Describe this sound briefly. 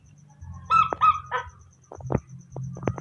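Newborn baby monkey calling.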